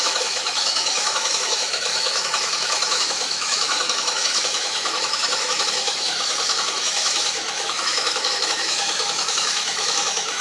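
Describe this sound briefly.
A popsicle-stick Theo Jansen walking machine running: its small 3-volt electric motor drives the legs through a chain of nylon string and beads.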